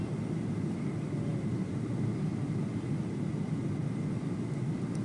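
Steady cabin roar of a Boeing 737-900 on final approach with its flaps extended, the engines and rushing airflow heard from inside the cabin over the wing, with a faint steady high whine above it.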